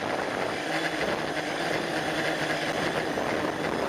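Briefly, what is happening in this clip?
Multirotor drone's electric motors and propellers buzzing loudly, heard from the drone's own onboard camera.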